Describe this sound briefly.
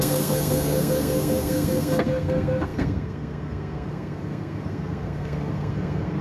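MTR M-Train door-closing sequence.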